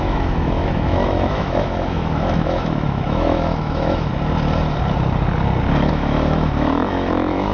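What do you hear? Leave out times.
Dirt bike engine running hard under race throttle, its revs rising and falling as the rider works the throttle over a rough dirt track.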